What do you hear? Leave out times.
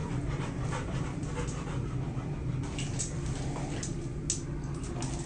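A large dog eating dry kibble from a stainless steel bowl and panting.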